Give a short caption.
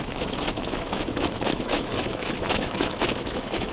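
Wind buffeting the microphone of a harness driver moving at speed, over a fast, uneven clatter of hoofbeats and the cart's rattle.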